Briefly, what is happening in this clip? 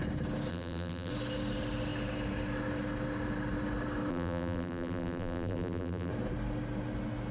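Manual lathe spinning a stainless steel bar with a steady motor and gear hum.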